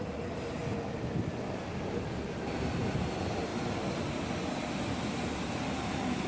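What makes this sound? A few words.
metro train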